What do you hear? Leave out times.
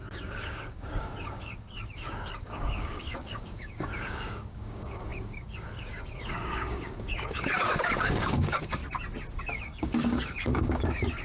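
Young chickens, about two months old, peeping and clucking in short falling calls.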